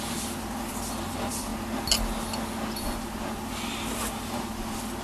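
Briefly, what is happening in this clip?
A pet brush stroking through a cat's coat several times, each stroke a short hiss, over a steady hum.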